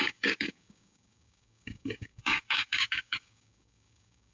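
A small plastic Littlest Pet Shop toy figure hopped along a shelf, each step a light tap: a short run of quick taps, a pause, then a longer run at about five taps a second.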